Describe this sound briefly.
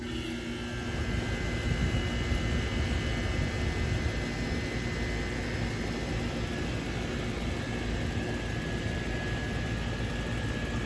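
Trane XE1000 heat pump outdoor unit with a Climatuff reciprocating compressor starting up: a low hum.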